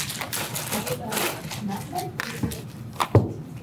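Low, untranscribed talk in a small room, with scattered clicks and rustling handling noises and one sharp knock about three seconds in.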